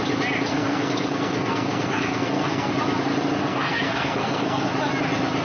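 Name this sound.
motorcycle engine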